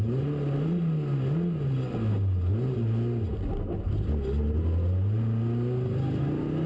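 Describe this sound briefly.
Peugeot 205 Rallye Group A race car's four-cylinder engine heard from inside the cabin, driven hard.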